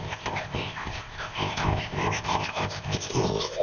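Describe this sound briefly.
French bulldog panting rapidly and noisily, a run of quick short breaths.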